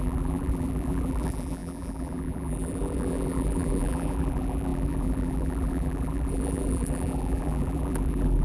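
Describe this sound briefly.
Car cabin noise while driving.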